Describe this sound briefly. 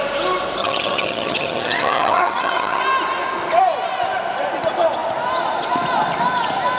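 Live basketball on an indoor hardwood court: a ball being dribbled, with sharp bounces, and sneakers squeaking in short bursts, over a background murmur of voices in the hall.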